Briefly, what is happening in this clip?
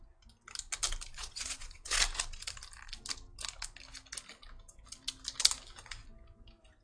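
Foil booster pack wrapper of a Flesh and Blood Welcome to Rathe trading card pack crinkling and tearing as it is ripped open by hand, a dense run of sharp crackles.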